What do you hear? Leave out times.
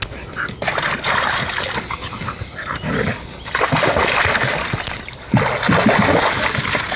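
Two German hunting terriers (Jagdterriers) playing in and beside a shallow pond, with dog noises throughout.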